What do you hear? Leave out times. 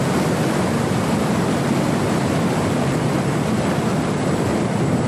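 Steady rush of wind and the whirr of the electric motor and propeller of a ParkZone Spitfire RC model in flight, picked up by its onboard camera's microphone with heavy wind noise.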